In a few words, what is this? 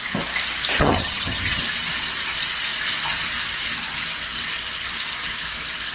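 kitchen utensils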